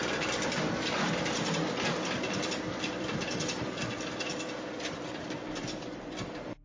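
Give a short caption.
Compact loader tractor's engine running steadily under work, its pitch shifting a few times as it drives and works the loader.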